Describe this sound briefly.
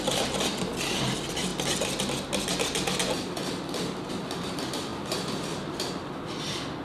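Wire whisk beating a batter in a clay bowl: a rapid run of light clicking strokes of metal against the bowl, whisked until the batter has no lumps left.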